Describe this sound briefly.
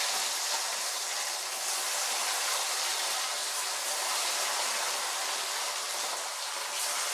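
Pieces of marinated rohu fish frying in very hot oil in a kadhai: a steady, high-pitched sizzling hiss, loudest just as the fish goes in and easing a little afterwards.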